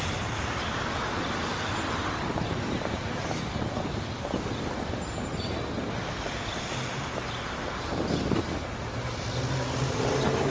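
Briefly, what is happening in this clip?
Steady road traffic.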